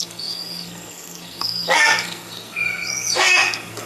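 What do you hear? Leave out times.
Harris's hawks calling in the nest.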